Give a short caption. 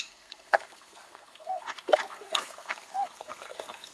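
Mute swans and their cygnets calling on the water.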